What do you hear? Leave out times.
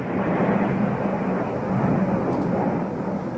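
Distant jet roar of two F-16 fighter jets flying high overhead: a continuous rumble that rises and falls in strength.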